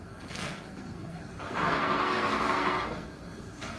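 Automatic paper towel dispenser's motor whirring for about a second and a half, starting a little before the middle, as it feeds out a length of paper towel.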